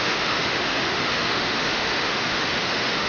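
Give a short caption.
Torrential rain pouring down, a steady loud hiss.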